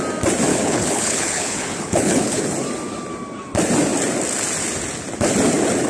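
Aerial fireworks going off, a string of loud bangs about every second and a half over dense, continuous crackling.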